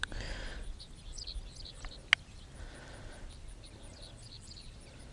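Small birds chirping faintly, over a low rumble, with a single sharp click about two seconds in.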